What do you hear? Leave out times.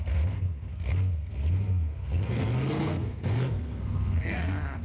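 A Chevrolet gasser's engine running with a heavy, loud rumble.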